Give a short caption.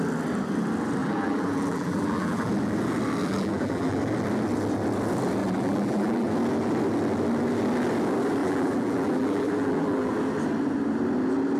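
A pack of BriSCA F1 stock cars' V8 engines racing, their overlapping engine notes rising and falling in waves as the cars lap the oval.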